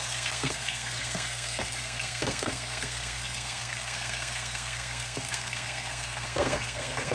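Hot oil sizzling steadily in a frying pan, with scattered light knocks from handling the cooked chicken and a louder clatter about a second before the end.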